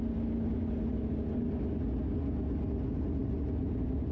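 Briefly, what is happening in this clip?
Street stock race car engine running hard at a fairly even pitch, heard from inside the car's cockpit. The sound is loud, steady and heavy in the low end.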